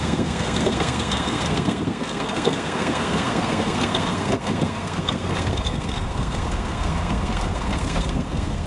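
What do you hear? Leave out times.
A 1964 Corvette's 327 cubic-inch V8 with Powerglide automatic, heard from the driver's seat while the car is driving.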